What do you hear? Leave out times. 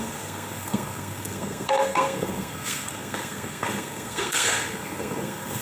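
A frying pan on a gas stove is handled with a kitchen utensil while a carrot-and-egg omelette fries, over a steady faint hiss.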